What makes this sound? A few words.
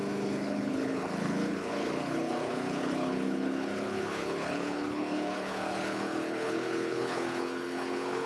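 car engine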